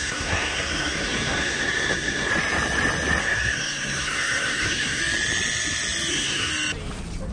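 Daiwa Tanacom 1000 electric fishing reel's motor whining steadily as it winds line in, the pitch wavering slightly. The whine stops abruptly near the end, giving way to wind and boat noise.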